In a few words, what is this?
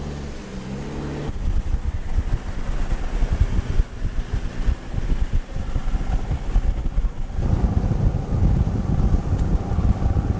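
4WD engine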